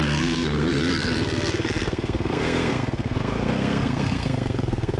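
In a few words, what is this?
motorcycle engine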